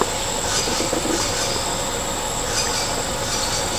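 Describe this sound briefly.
Forest insects droning steadily at a high pitch, with scattered short bird chirps over them.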